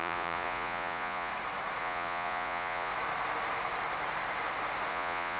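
Steady, even running noise of idling heavy vehicle engines.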